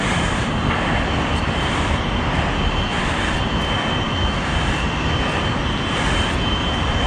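A steady rushing noise with no clear pitch, with faint soft scuffs about once a second.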